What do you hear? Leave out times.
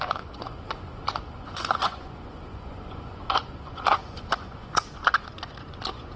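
Clear plastic case of drill bits being handled.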